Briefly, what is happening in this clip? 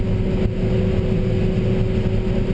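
Steady drone of a John Deere 9770 combine heard from inside its cab while harvesting corn with a 12-row corn head, with several steady humming tones in the machine noise.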